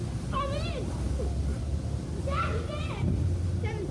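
Children shouting during play, two high-pitched wavering yells with no clear words: one about a second in, another near the three-second mark.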